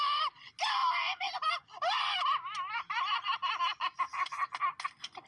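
A young child squealing and laughing in high, shrill bursts, breaking into a fast run of short laughs in the second half.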